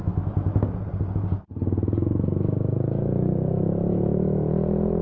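Yamaha XSR155's single-cylinder four-stroke engine running, breaking off briefly about a second in. It then pulls away, its note rising steadily as the motorcycle gathers speed.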